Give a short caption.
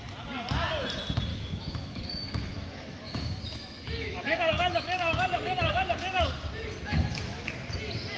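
Basketball bouncing on a gym court during play, a string of low thumps, mixed with players and spectators shouting.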